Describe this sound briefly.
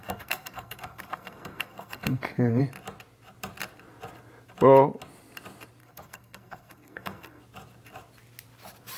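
Steel pick scraping groove by groove along a file's teeth to clear out clogged metal filings (pinning the file): a continuous run of fine, quick scratchy ticks.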